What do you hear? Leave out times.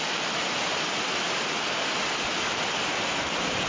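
Steady wash of shallow surf around the angler.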